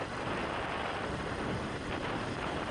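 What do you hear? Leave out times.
Enduro motorcycle riding along a sandy dirt road: a steady rush of wind on the microphone over the bike's running and its tyres on the dirt.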